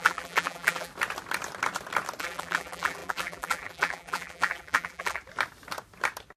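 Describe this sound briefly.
A large crowd applauding steadily.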